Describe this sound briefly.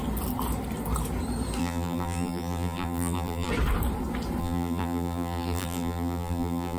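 Close-up chewing and crunching of crispy fried chicken, with many small crackles and mouth smacks as he bites and picks meat off the bone. It sits over a steady low hum.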